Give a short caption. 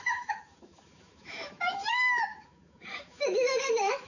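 A man's high-pitched, wordless cries of delight.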